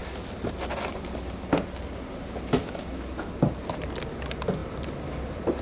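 Footsteps walking along a train carriage floor, about one step a second, over a steady low hum.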